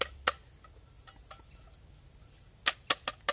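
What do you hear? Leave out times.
Sharp clicks of a hand tapping on a hard plastic tube, in three quick runs of three to six taps.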